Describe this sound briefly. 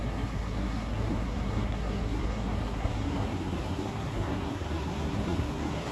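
Heavy diesel trucks and construction equipment running.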